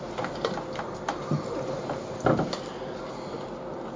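A spoon clicking and tapping softly as crème fraîche is scooped from a tub and dolloped onto a tray of nachos, a few scattered light taps with the loudest about two and a half seconds in.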